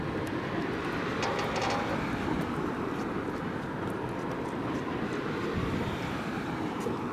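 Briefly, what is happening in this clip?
Freight train of tank cars rolling past and away: a steady noise of steel wheels on rail, with scattered clicks and clanks from the cars.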